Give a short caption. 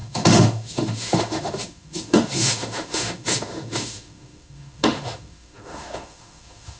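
Corrugated plastic ball-return hose being handled and pushed onto a plastic goal box inside an MDF foosball table.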